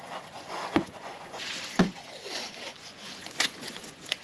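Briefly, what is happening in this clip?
Blue painter's tape being pulled off the roll, torn and smoothed down by hand along the wooden trim of a truck camper: an irregular run of rips, rubs and taps.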